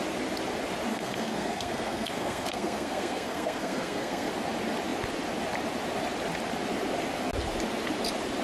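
Steady rushing background noise, with small scattered clicks from a dog and a person eating.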